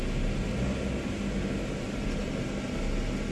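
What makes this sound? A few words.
traffic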